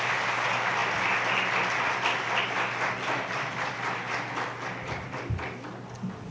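Audience applauding, a dense clatter of many hands clapping that gradually thins out and fades away over the last few seconds.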